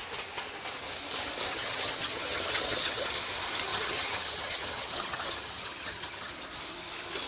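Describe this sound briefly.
Battery-powered plastic toy trains running on plastic track: a steady whirring rattle of small motors and wheels.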